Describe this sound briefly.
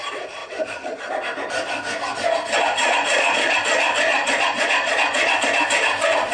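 Flat metal hand file rasping over a palo rosa wood knife handle.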